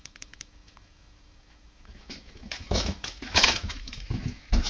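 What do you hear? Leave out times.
Shiba Inu puppy scrambling and pouncing on a hardwood floor.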